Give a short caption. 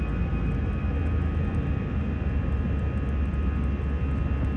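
Airbus A321 jet engines at takeoff thrust, heard from inside the cabin during the takeoff roll and climb-out: a loud, steady din of deep rumble with a steady whine on top.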